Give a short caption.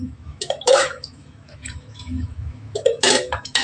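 Scattered clinks and knocks of utensils against an aluminium kadhai while cooking oil is poured into it.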